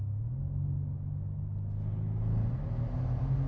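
Mercedes-AMG C63 Estate's 4-litre twin-turbo V8 under acceleration, its note climbing in a step about half a second in and again about two and a half seconds in, growing louder, with the echo of a road tunnel.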